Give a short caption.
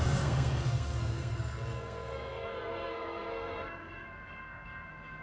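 Passenger train's multi-chime air horn blowing several blasts.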